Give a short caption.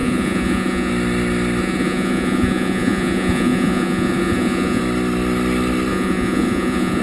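Yamaha snowmobile engine running under way.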